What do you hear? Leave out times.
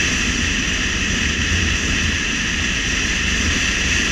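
Steady road, engine and wind noise of a car driving along a highway.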